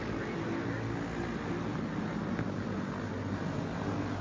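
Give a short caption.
A field of racing karts with stock Briggs & Stratton engines running laps together on a dirt oval.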